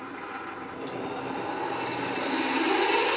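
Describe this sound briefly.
Pillar drill running and an 8.5 mm twist bit cutting through a metal plate, enlarging a pilot hole into a clearance hole.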